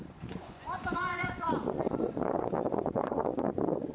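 A person's high-pitched shouted call, about a second long, from about a second in, over a steady rumble crackling with many small clicks.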